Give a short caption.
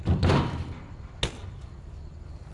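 BMX bike landing and clattering on concrete during tricks: several hard knocks of the wheels and frame hitting the ground.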